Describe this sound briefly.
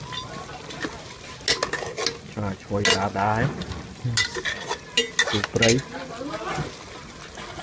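Metal spoon stirring a stew in an aluminium pot, with irregular sharp clinks and scrapes of the spoon against the pot over a steady hiss from the cooking food.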